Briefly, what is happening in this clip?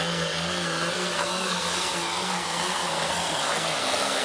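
Turbocharged 466-cubic-inch diesel engine of a Hot Farm class pulling tractor running hard under load while pulling the weight-transfer sled.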